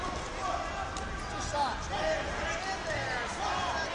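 Busy wrestling-tournament hall: many overlapping voices and shouts from coaches and spectators echoing in the large room, with short squeaks and thuds from the mats.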